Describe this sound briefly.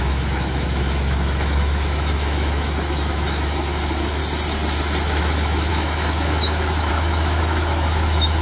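Bulldozer's diesel engine running steadily, a low even drone.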